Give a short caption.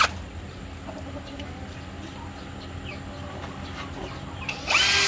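Power drill driving a screw.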